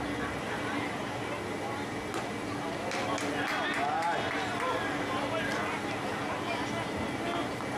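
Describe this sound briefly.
Ballpark background of indistinct voices from spectators and players.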